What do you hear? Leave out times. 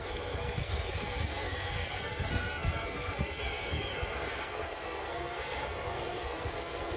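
Huina 1/14-scale RC excavator working: a steady electric-motor whine whose pitch glides as the boom swings and the tracks drive.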